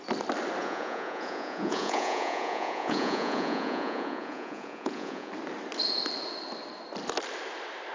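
A squash rally: the ball strikes rackets and the walls in a string of sharp knocks at uneven gaps, while sneakers squeak briefly on the wooden court floor and running footsteps scuff between shots.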